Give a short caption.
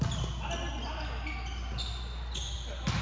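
Volleyball being hit in a rally.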